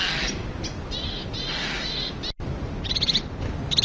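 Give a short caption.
Bird calls.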